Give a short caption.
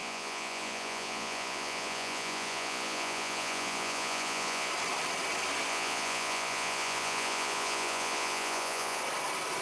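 Night train hauled by BB 67400 diesel locomotives pulling into a station.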